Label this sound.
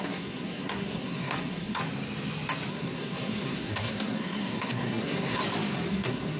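wrench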